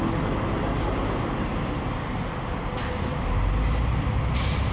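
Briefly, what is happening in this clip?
Steady low rumble and hiss, with no clear bird call.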